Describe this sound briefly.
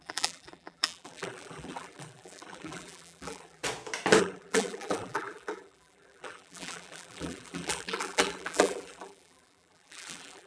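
Thick wet artex texture being rolled onto a wall with a pile roller: rapid irregular sticky clicks and crackles.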